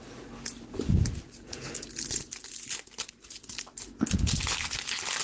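Foil trading-card pack wrapper being crinkled and torn open, irregular crackling rustles with a couple of dull bumps of handling.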